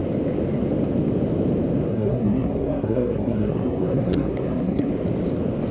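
Steady low rumble of wind on the microphone, with a few faint ticks about four and a half seconds in.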